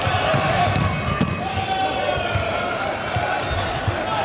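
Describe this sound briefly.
A futsal ball being kicked and bouncing on an indoor court, with repeated thuds of passes and touches, while voices call out in the hall.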